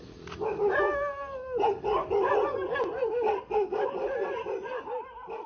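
A dog howling and yelping, frightened by a toy tiger pushed at it on a stick. One held howl comes about a second in, then a quick run of wavering yelps that fades near the end.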